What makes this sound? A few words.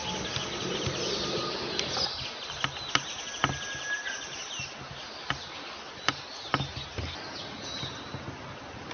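birds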